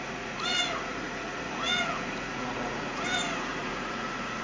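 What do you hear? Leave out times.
Young tabby kitten meowing repeatedly.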